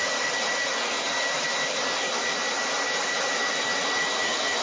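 Hand-held hair dryer blowing steadily: a constant rush of air with a thin, high, steady whine on top.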